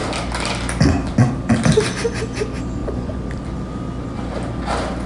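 A domestic cat crunching dry kibble from a bowl: irregular crisp crunches, the loudest cluster about a second in.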